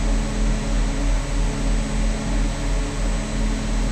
Kerpen, Buir, Deutschland - solar power station
solar / photovoltaic power station hum, solar panels stretch about 1km alongside new and not yet finished A4 motorway and heavy duty train line of RWE power. both facilities are neccessary due to the extension of the Hambach opencast lignite / brown coal mine.
(Sony PCM D50, DPA4060)
Kerpen, Germany, 27 August, ~18:00